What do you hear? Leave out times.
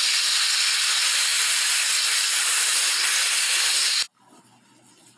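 Garden hose spray nozzle hissing as water sprays onto plants.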